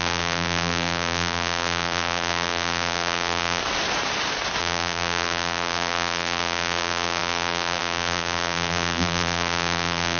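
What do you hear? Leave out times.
Heavy rain falling steadily on broad banana and palm leaves, a dense even hiss, with a few low rumbles now and then.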